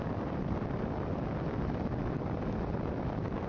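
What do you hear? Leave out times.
Steady heavy wind rush on the microphone of the onboard camera of a Bixler 2 FPV plane in flight, with a thin steady high whine above it.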